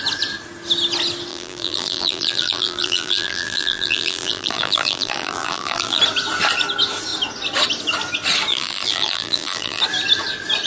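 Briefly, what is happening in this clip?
Hens and chicks: chicks peeping almost constantly over short hen clucks, with scattered sharp taps of beaks pecking at a tiled floor.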